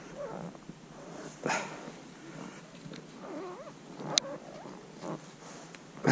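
A hooked zander being played close in on a baitcasting rod and reel: low handling and reel noise, with two loud short rushing splashes, about one and a half seconds in and near the end, and one sharp click midway.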